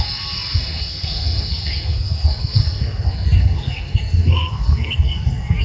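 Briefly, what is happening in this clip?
Insects trilling steadily in high, continuous tones, with scattered short bird-like chirps and a low rumble underneath.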